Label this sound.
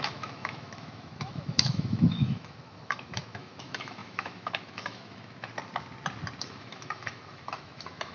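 hockey stick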